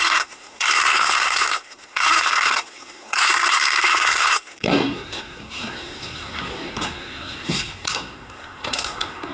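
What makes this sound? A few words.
hand plane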